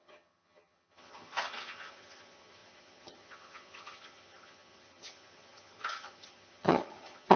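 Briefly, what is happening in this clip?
Kitchen knife slicing a red bell pepper on a wooden cutting board.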